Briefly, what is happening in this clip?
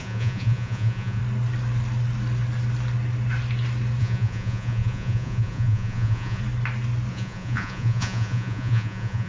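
Spatula clicking and scraping in a wok as vegetables and leaves are stirred, over a steady low hum.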